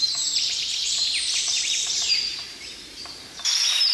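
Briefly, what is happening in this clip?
Birds calling and singing.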